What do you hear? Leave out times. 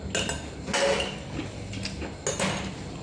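Metal spoons clinking and scraping against ceramic plates and a small sauce bowl while people eat: irregular light clicks with a few louder knocks.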